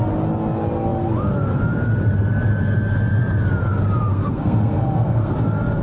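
Police car siren wailing, its pitch rising and falling in slow sweeps, over a steady low drone of engine and road noise.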